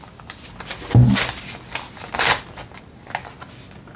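Paper and card being handled: journal pages turned and tags shifted in their pockets. A soft thump about a second in, followed by two quick rustling swishes, the second the loudest, and a few light ticks.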